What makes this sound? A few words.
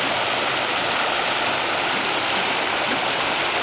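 waterfall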